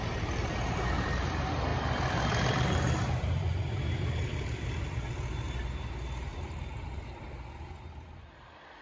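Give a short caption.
Three trains passing in turn. First, diesel locomotives approaching with a loud engine note.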